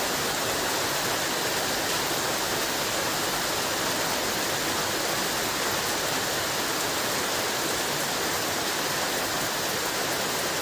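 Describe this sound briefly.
Heavy rain falling steadily: a dense, even hiss with no breaks or thunder.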